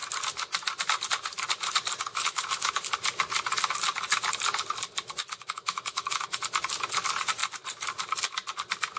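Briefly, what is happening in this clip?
Fast typing on a Redragon K553 mechanical keyboard with Outemu Blue clicky switches.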